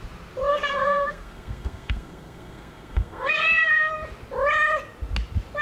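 Domestic cat meowing four times: one short meow about a second in, then three more close together in the second half, the longest rising and then held. A few short dull knocks fall between the meows.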